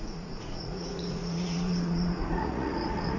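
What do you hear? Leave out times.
Steady high-pitched chirring of insects, with a low steady hum underneath.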